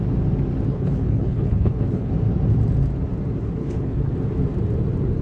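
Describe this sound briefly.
A car driving along a highway at steady speed: a continuous low rumble of engine and tyre noise, with a few faint ticks now and then.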